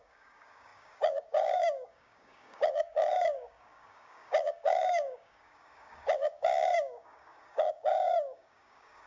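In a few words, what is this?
spotted dove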